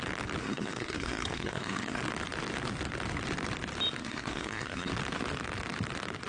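Rain pattering close to the microphone: a dense, steady crackle of many small drop hits.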